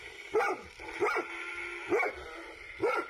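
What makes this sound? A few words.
dog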